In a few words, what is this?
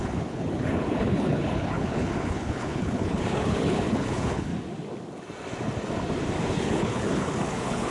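surf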